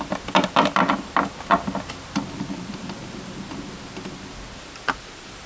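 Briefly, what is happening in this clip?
Small plastic toy figures, a toy basket and a toy cart being handled and set down on a wooden tabletop.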